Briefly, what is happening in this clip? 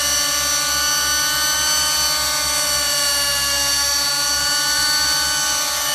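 Radio-controlled model helicopters flying, a high whine of several tones together.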